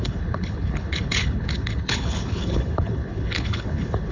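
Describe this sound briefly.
Safety match struck on a matchbox to light a small twig fire.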